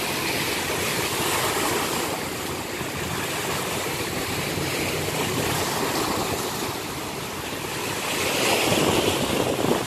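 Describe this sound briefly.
Bay waves washing and splashing against a rock breakwater.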